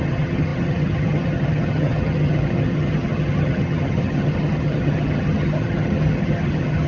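Steady cabin noise inside a Boeing 737-800 in flight, heard from a window seat over the wing: the CFM56-7B turbofan engines and rushing airflow make an even, deep drone with a faint steady hum in it.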